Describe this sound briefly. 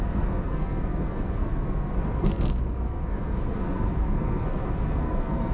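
Steady rumble of a car driving along a road: engine, tyre and wind noise.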